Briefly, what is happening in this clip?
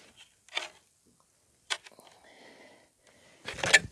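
Plastic clunks and scraping as a red plastic base is handled and fitted onto a filled plastic poultry waterer bucket.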